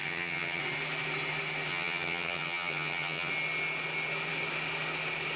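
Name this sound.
food processor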